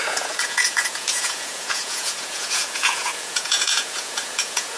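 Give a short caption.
Fingers turning over and handling a small Eaglemoss Saber-class starship model, giving scattered light clicks and taps on its hull.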